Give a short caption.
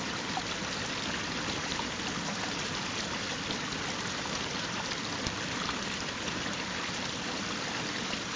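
Waterfall cascading down a rock face: a steady, even rush of falling and splashing water.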